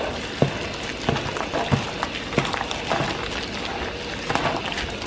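Wet squelching of a gloved hand kneading thick spice paste into raw chicken pieces in a plastic bowl: soft irregular squishes and small clicks, about one or two a second.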